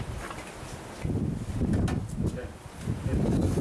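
Several people talking at once in a room, with a few sharp clinks of steel serving vessels and ladles about halfway through.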